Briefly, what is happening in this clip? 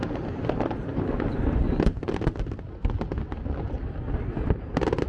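Fireworks going off in a show.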